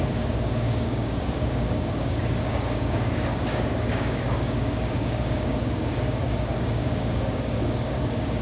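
Steady low machine hum with a faint steady tone above it, and a light click about three and a half seconds in.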